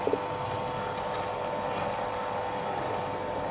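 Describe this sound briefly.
Model train running on a layout's track.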